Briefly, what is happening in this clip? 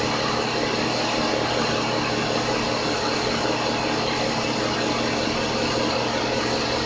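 Steady, unchanging hum of the home-made car wash system's motor-driven pump, feeding foam through a hose to a long-handled brush.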